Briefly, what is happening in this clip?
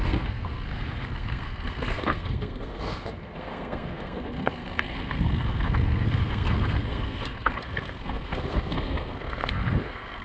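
Riding wind rushing over a GoPro Hero 7 Black's microphone during a mountain-bike descent, with tyres running over rough trail and the Radon Swoop 8.0 AL mountain bike clattering over bumps in frequent irregular knocks.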